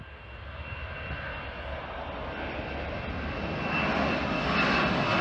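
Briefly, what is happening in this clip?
Twin-engine jetliner climbing out after takeoff, its turbofan engines running at high power and growing steadily louder as it comes overhead, with a steady high whine over the rumble.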